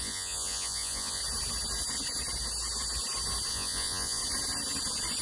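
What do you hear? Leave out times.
Bench grinder's wire brush wheel spinning against a small metal rod held in a cordless drill: a steady hiss of wire on metal over the motor's hum, with a thin high whine.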